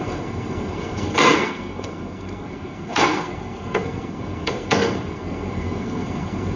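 Chef's knife cutting through a red bell pepper and knocking on a plastic cutting board: three sharp knocks spaced roughly two seconds apart, with a couple of lighter taps between them.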